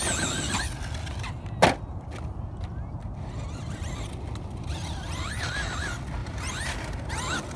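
Brushless electric motor of a Traxxas Slash 2WD RC monster truck whining, its pitch swinging up and down with the throttle as it drives over dirt jumps. A single sharp thump about one and a half seconds in is the loudest sound.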